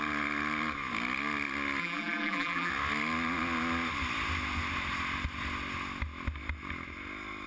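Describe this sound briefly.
Dirt bike engine revving up and dropping back again and again as the rider works the throttle and gears.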